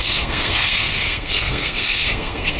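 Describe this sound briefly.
A small pad rubbed back and forth over a sheet of printed paper.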